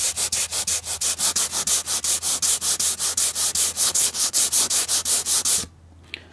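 800-grit wet/dry sandpaper rubbed quickly back and forth under the fingertips on the soapy, wet aluminum body of a model train passenger car, wet-sanding out a scratch. The strokes are fast and even, about seven a second, and stop suddenly about six seconds in.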